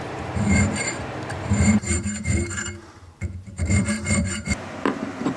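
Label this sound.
file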